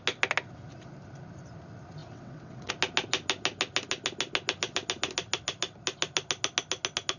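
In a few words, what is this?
ratchet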